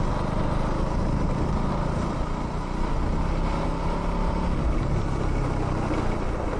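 Motorcycle engine running steadily while riding, with road and wind noise.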